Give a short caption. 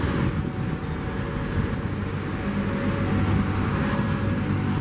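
Level crossing warning signal sounding two tones that alternate steadily, high and low, over the noise of road traffic held at the crossing.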